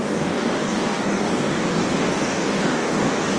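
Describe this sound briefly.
River rapids rushing around an inflatable raft, a steady noise of churning water that grows louder as the raft moves into the white water.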